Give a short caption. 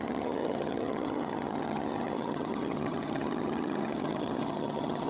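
Stihl MS 200T top-handle two-stroke chainsaw at full throttle, cutting through a walnut trunk.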